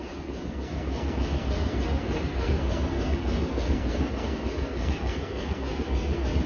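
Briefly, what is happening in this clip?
Engine-room machinery running: a steady, loud low drone with an even, rapid pulse, as from diesel engines running on board ship.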